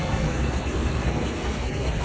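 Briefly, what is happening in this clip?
Floodwater rushing across a street: a steady, loud, even rush of water.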